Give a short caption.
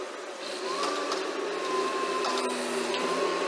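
Forklift engine running as the forklift drives up.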